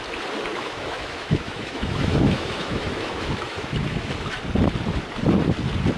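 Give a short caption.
Steady rush of sea water along a sailing catamaran's hulls, with irregular gusts of wind buffeting the microphone.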